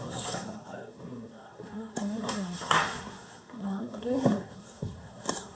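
Cardboard boot box being handled and opened: the lid lifted and the boxes knocking and sliding on a table, in a few sharp knocks. A woman's voice makes some wordless sounds between them.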